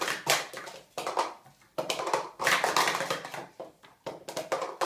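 Plastic Speed Stacks cups clattering in rapid, continuous clacks as two stackers work a doubles cycle together, stacking and unstacking the cups on a stacking mat.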